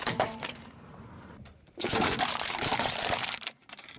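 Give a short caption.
A car tyre crushing small objects one after another.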